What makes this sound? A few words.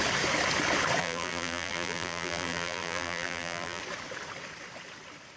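stream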